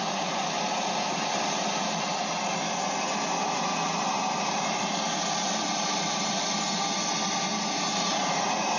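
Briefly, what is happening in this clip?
D-10 model steam engine of a paddle-wheel steamer running under steam: a loud, steady hiss with a constant mechanical hum underneath.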